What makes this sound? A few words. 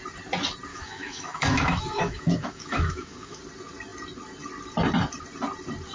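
simmering curry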